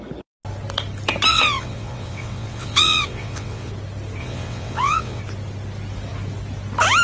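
Young kitten mewing: four short, high mews spread a second or two apart, one of them rising in pitch.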